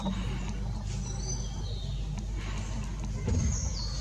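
Birds in the forest canopy chirping with short high whistles, and one sharp thump about three and a half seconds in.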